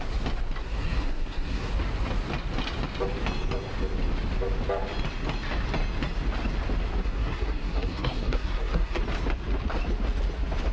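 Wheels of a passing train's tender and steel passenger coach rolling over the rails at close range: a dense clickety-clack of clicks and knocks over a deep rumble.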